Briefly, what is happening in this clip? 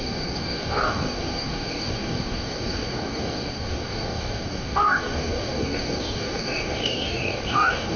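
Outdoor woodland ambience with a steady high insect buzz, soft high chirps of Japanese white-eyes at a birdbath, and a few short, louder crow caws.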